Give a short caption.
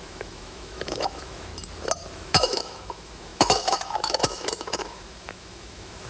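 Magician's cups from a cups-and-balls set clinking against each other as they are handled and nested.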